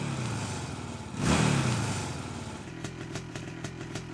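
A motor engine starts up suddenly and revs twice, the second rev the louder about one and a half seconds in, each rev falling away again, then settles into a steady idle with an even, rapid firing beat. It serves as the sound of the reindeer being 'all revved up'.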